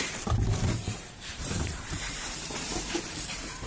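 Plastic film wrapped over a boxed 21-inch speaker rustling as hands pull at it. A few dull handling thumps come about half a second in, with lighter clicks and crinkles after.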